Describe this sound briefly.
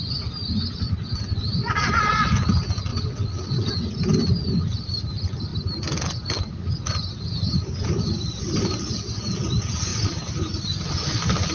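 Munias (emprit) chirping, a faint high twittering of quick small notes that goes on throughout.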